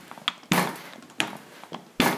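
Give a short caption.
Rolling pin pushed back and forth over a sheet of puff pastry on a floured counter.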